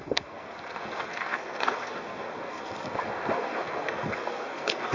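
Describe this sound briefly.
Strong wind buffeting the microphone over water rushing and splashing along the hull of a sailing kayak moving through choppy water, with uneven louder splashes and gusts throughout.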